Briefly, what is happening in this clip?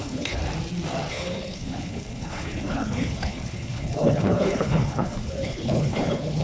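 Pork sisig with egg sizzling on a hot sizzling plate as a metal spoon stirs it, the spoon clicking and scraping against the plate now and then over the steady hiss of the frying.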